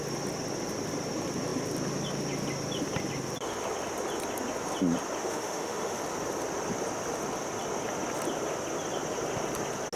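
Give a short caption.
Forest and riverside ambience: a steady high-pitched insect drone over the even rush of a stream, with a few faint clicks. The background shifts abruptly a few times in level.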